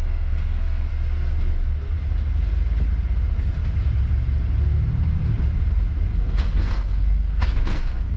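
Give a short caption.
Service bus on the move, heard from on board: a steady low drone of engine and road noise.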